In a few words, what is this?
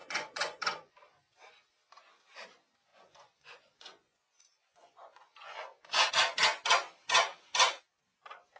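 scraping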